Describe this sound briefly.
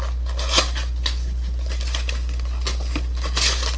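Cardboard box of trading-card packs being torn open and handled: scraping and crinkling of cardboard and wrapped packs.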